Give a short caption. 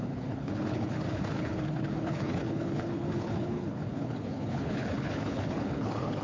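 Motor vehicle running on the road, heard from inside: a steady rumble of engine and road noise, with an engine note that slowly rises and falls in pitch as the speed changes.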